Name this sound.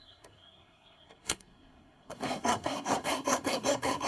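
drill press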